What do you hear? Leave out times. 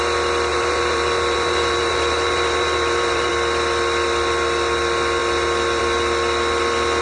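Electric pressure washer's motor and pump running steadily under load with a constant whine, its spray jet hissing as it washes a car.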